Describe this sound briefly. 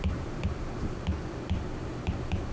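Stylus tapping and clicking on a tablet screen during handwriting.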